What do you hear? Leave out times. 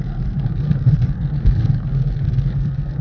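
Wind rush and road noise on a bicycle-mounted camera while riding a road bike at race pace: a steady low rumble that swells a little now and then.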